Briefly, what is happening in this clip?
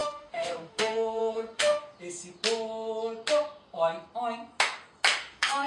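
Hand claps and body-percussion slaps in a quick, steady beat, mixed with short, flat-pitched squeaks from squeezed rubber pig toys.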